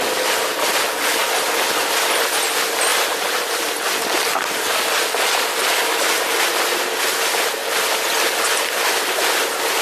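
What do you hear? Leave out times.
Surf washing on a sandy beach as a steady hiss.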